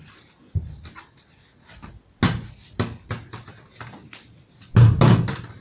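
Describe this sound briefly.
Small plastic football being kicked and bouncing on a concrete floor, with a child's footsteps: a run of short knocks and slaps.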